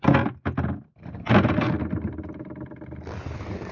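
Handling sounds from opening a sailboat's under-settee storage locker: a few knocks, then a longer stretch of scraping and rubbing, then a steady hiss near the end.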